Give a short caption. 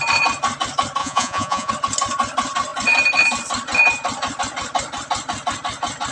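Single-cylinder diesel engine of a công nông tractor running steadily with a rapid, even chug.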